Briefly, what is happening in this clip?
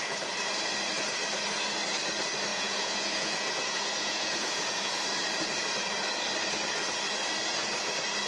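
Tank cars of a BNSF manifest freight train rolling past at steady speed: a continuous loud noise of steel wheels on rail, with a steady high-pitched wheel squeal running through it.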